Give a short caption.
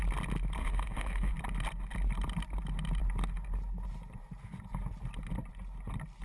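Tufftrail dog scooter rolling at speed: a loud, steady rumble of wind on the microphone and tyres on the ground, with small knocks and rattles throughout.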